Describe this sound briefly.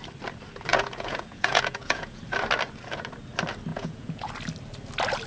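Crumbly bait falling and pattering into a plastic PVC pipe, with a hand scraping and tapping inside the pipe: many irregular small taps and rustles.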